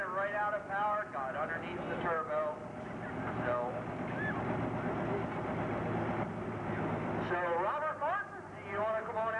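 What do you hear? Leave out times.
Turbocharged diesel engine of a John Deere pulling tractor at full throttle dragging a weight-transfer sled.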